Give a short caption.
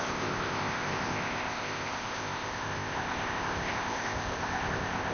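Slow city-street traffic: car engines idling and pulling away, their revs rising briefly a few times. Among them is a Ferrari California T's twin-turbo V8 creeping in the queue.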